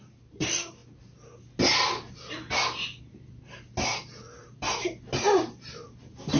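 Short grunts and huffs of effort, about seven in quick succession with brief gaps between them, from a man and a boy play-wrestling.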